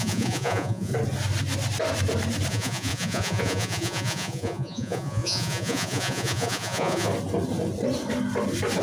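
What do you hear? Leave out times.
Hands rubbing and pulling apart dry coconut husk fibre to fluff it into tinder, a dry rustling scrape with scattered small ticks.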